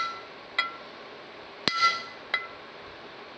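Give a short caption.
Hammer tapping a copper punch to drive a new bushing into the bore of a John Deere 4400 combine's center drive pulley.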